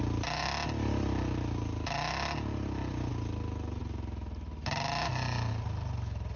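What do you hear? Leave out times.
A Royal Enfield Bullet 350 BS6 single-cylinder engine runs, and the throttle is blipped in four short revs while an added kill switch is cut in to try to make the exhaust backfire. No pops or bangs come, which the owner puts down to the BS6 model not backfiring.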